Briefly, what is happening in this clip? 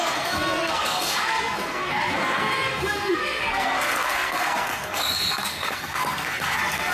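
Basketball dribbled and bouncing on a hardwood gym floor during play, with voices of players and spectators echoing in the hall.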